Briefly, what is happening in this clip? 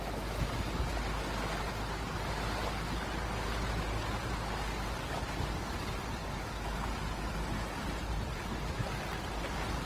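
Toyota Hilux wading through a deep flooded creek crossing: a steady rush of water as the bow wave splashes along the front and sides, over the vehicle's low rumble.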